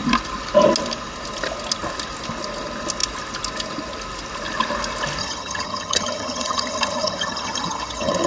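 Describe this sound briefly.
Underwater sound through a camera's waterproof housing: muffled water movement with scattered sharp clicks.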